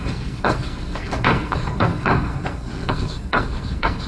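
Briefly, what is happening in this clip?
Chalk writing on a blackboard: a quick, irregular run of sharp taps and short scrapes.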